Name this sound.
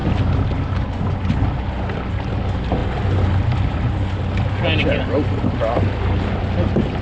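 outboard motor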